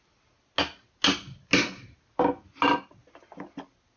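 Hammer striking a mortise chisel, chopping a mortise by hand: five sharp blows about half a second apart, then a few lighter knocks near the end.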